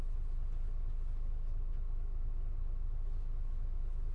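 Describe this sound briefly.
Isuzu Erga city bus's diesel engine idling, heard from inside the cabin as a steady low rumble while the bus stands still.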